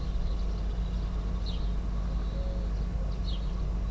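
A bird calling: short, high chirps that fall in pitch, three of them about a second and three-quarters apart, over a steady low hum.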